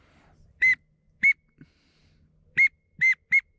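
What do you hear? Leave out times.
Duck-like whistled peeps.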